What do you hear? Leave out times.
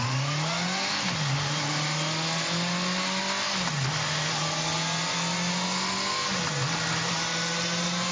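Honda CB650F's inline-four engine being revved over and over, the pitch sweeping up and falling back in a string of quick blips.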